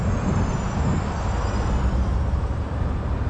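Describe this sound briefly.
Steady road and traffic noise from a car driving on city streets: a continuous low rumble of engine and tyres with passing-traffic hiss.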